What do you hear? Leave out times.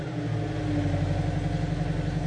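Newly installed Riley 12/4 four-cylinder engine running, blipped by hand at the throttle.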